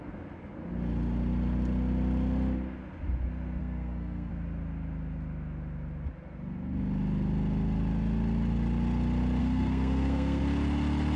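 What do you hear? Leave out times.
Ford Mustang GT's V8 engine and exhaust pulling hard through the gears in several bursts.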